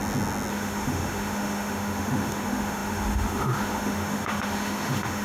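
Steady low hum and faint hiss, with a few light clicks near the end as small electrolytic capacitors are handled and set down on the bench.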